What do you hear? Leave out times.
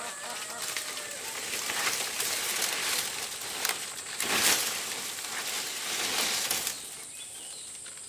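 Dry palm fronds rustling and scraping as they are laid and pressed onto a bamboo roof frame, in irregular bursts.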